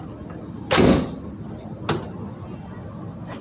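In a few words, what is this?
van door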